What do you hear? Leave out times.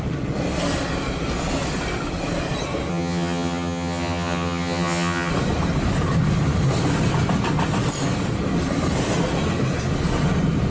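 Double-stack intermodal container cars of a freight train rolling past, a steady rumble of steel wheels on the rails with occasional clicks.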